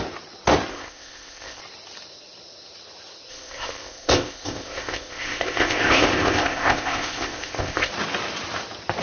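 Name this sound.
machete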